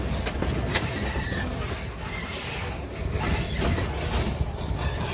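Narrow-gauge steam train rolling along the track, a steady low rumble with occasional sharp clicks and knocks from the wheels and couplings.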